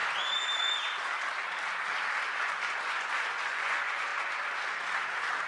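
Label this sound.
applause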